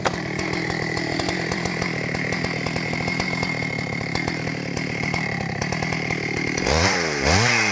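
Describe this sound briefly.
Two-stroke chainsaw running at a low, steady speed.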